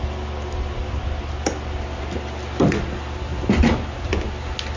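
Scattered light clicks and a few soft knocks from hands handling tools and materials, over a faint steady low hum.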